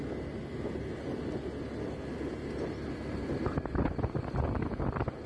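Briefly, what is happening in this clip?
Small motorbike engine running steadily under way, with wind rushing over the microphone.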